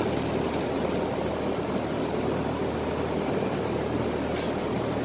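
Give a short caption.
Steady, loud machine drone with a low hum underneath.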